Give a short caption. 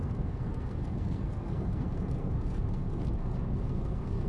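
Steady low rumble of a car driving, heard from inside the cabin: engine and tyre noise on the road.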